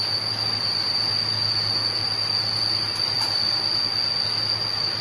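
A steady high-pitched whine, one unbroken tone, over a faint low hum.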